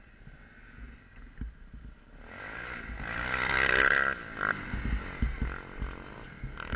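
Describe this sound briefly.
Yamaha Grizzly ATV engine running as the quad rides over packed snow, its note rising and falling with the throttle.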